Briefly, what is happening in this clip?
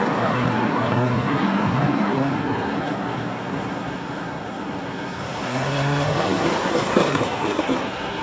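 Road traffic passing close by.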